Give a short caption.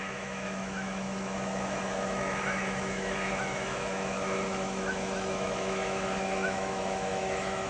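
A steady mechanical hum made of several held pitches, the lowest and strongest a low drone, with no change in level or pitch.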